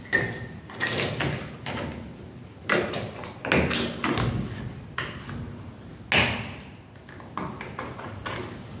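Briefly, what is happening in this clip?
Irregular clicks, knocks and scraping of a white plastic cover strip being pressed by hand into a recessed aluminium LED profile.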